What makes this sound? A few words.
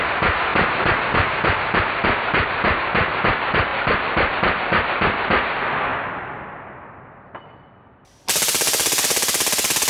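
rifle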